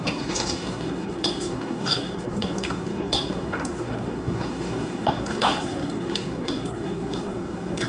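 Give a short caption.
Metal forks clicking and scraping now and then on ceramic dinner plates as two people eat pasta, with faint chewing, over a low steady hum.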